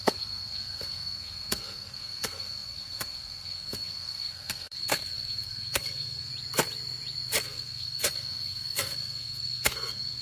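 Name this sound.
hoe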